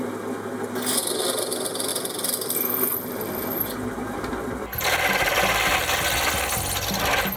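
Pillar drill running, a twist drill boring into an aluminium arbor held in a machine vice, with a steady cutting noise. The sound changes suddenly about half a second in, and again around three and a half and four and a half seconds in.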